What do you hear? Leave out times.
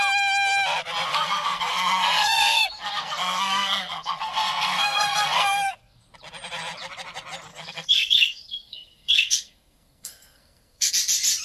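Ducks quacking over and over, in runs of loud, nasal, honk-like calls.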